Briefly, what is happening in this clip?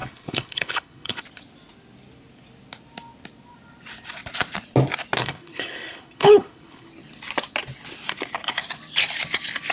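Trading cards and plastic card holders being handled on a table: scattered light clicks and short sliding rustles.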